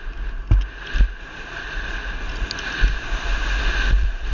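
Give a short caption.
Wind rumbling over a helmet-mounted camera's microphone as a downhill mountain bike runs a rough dirt trail, with a steady high whir and sharp knocks and rattles from the bike over bumps.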